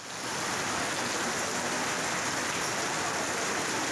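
Heavy monsoon rain pouring steadily onto a wet paved street, a dense even hiss that rises to full level within the first half second.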